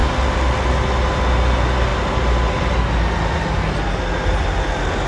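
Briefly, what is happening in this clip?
Caterpillar wheel loader's diesel engine running steadily under load with its bucket raised over a dump truck.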